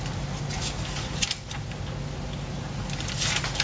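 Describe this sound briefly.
Dry-erase marker drawing on a whiteboard: a series of short strokes.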